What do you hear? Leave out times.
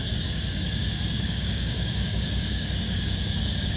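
A steady chorus of cicadas calling at night, made up of several unbroken high-pitched tones.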